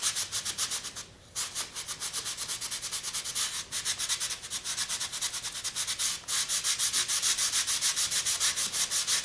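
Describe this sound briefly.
A sandpaper-covered block sanding a slot into a foam mold half, rubbed back and forth in rapid strokes.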